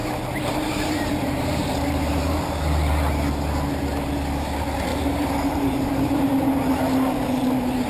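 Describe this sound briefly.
Electric 1/8-scale RC buggies racing on a dirt track, making a steady motor drone that rises slowly in pitch.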